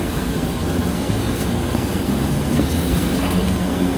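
Steady low rumble of outdoor background noise, with a couple of faint soft taps.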